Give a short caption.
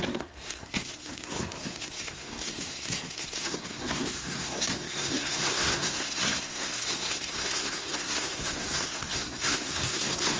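Shiny metallic foil gift wrap being torn and crumpled by hand as a present is unwrapped.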